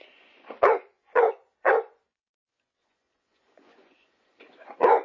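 Dog barking at an inhaler: three quick barks about a second in, then one more near the end.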